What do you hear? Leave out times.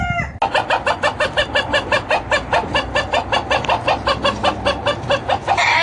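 Loud bird calls.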